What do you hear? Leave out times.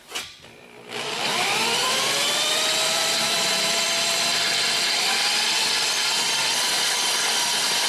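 Electric drill spinning up and running steadily under load as a small twist bit bores a pilot hole through a metal mounting plate. A few clicks come first.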